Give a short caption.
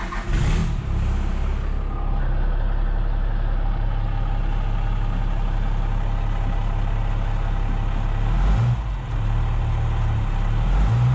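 Freshly installed P-pump Cummins diesel idling, heard from inside the truck's cab.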